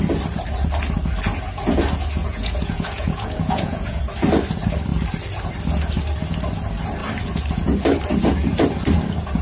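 Pak choy simmering in its sauce in a wok, a faint steady bubbling sizzle, with a few soft knocks and scrapes of a spatula against the pan, most of them about eight to nine seconds in.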